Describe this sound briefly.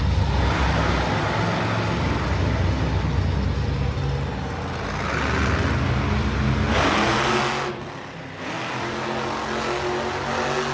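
Monster truck engine revving hard under throttle.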